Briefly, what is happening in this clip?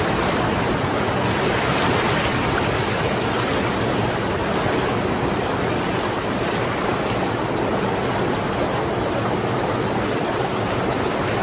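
Steady rushing noise of running water, like a stream.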